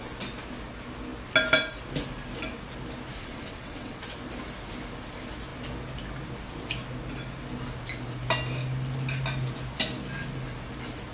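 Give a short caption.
Forks clinking and scraping against dinner plates in scattered, irregular clicks while two people eat.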